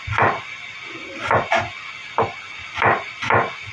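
Chef's knife slicing garlic cloves into thin strips on a wooden cutting board: sharp separate knocks of the blade on the board, about six or seven at an uneven pace, with a pause of about a second after the first two.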